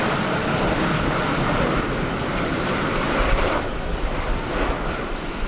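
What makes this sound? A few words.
jet aircraft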